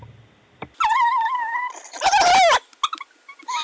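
High-pitched voice squealing in two long, wavering cries, the second louder, followed by a few short yelps near the end.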